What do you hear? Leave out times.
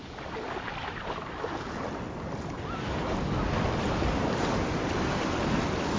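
Atlantic surf breaking and washing up the sand at the water's edge.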